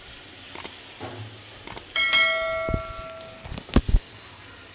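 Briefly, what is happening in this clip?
Wooden spatula knocking and scraping against a metal kadai as tomatoes and onions are stirred.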